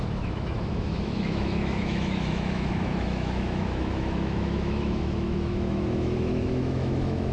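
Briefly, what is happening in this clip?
Racing go-kart engine heard from onboard, running hard, its pitch rising and falling again and again through the corners.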